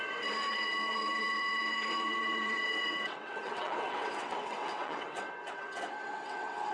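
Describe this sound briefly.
Norfolk Southern work train of camp cars and track machines rolling past at close range. Its wheels squeal in several high, steady tones that come and go and shift over the rumble of the cars.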